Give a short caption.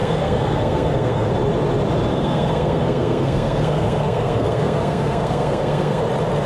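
Steady loud rush of jet engine and airflow heard from inside the cockpit of a Blue Angels F/A-18 in flight, with a faint high whine running through it. Late on, the noise eases a little and loses its hiss.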